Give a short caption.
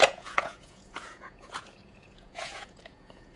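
Small cardboard box being opened by hand.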